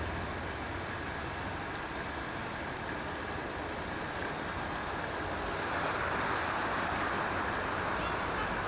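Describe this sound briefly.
Street traffic with wind rush on the microphone of a moving electric scooter.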